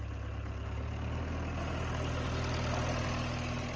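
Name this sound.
backhoe engine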